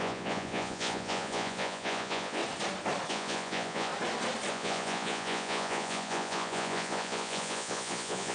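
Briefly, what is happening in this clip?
Steam locomotive working hard as it pulls away, with steam hissing.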